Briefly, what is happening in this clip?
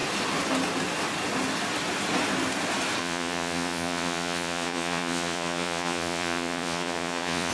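Garlic head sorting machine running: a dense, steady patter of garlic bulbs rattling and tumbling across its vibrating perforated screens, over a low steady hum.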